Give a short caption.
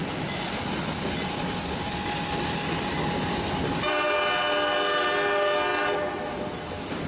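Freight train rolling past close by: a steady rumble and clickety-clack of wheels on the rails.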